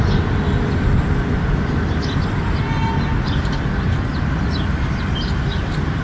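Outdoor city ambience: a steady low rumble, with small birds chirping repeatedly from about one and a half seconds in.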